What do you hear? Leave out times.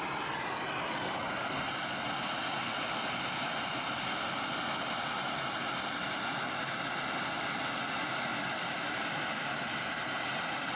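Hose-fed gas soldering torch burning with a loud, steady hiss, its blue flame heating a copper-to-brass sweat joint for soldering.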